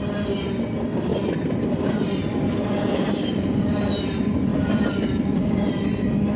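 Freight cars of a BNSF manifest train rolling past close by, steel wheels running on the rails in a loud, steady din with thin high-pitched squeals wavering in and out.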